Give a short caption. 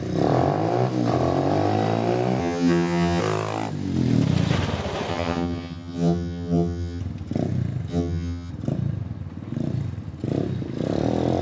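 Irbis TTR 125 pit bike's small single-cylinder four-stroke engine running and revving.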